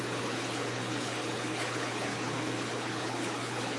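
Steady low hum over an even hiss: room tone with no voices.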